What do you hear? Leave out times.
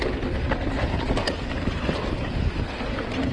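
Mountain bike riding fast down a loose, dusty dirt trail: a steady rush of wind and tyre noise, with frequent clicks and rattles from the bike over the bumps.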